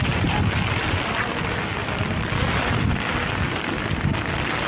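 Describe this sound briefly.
Heavy rain falling on a waterlogged street, a steady even hiss.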